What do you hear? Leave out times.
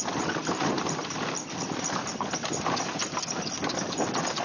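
A pony's hooves clip-clopping steadily on a dirt lane as it pulls a small horse cart, with the cart rattling along behind it.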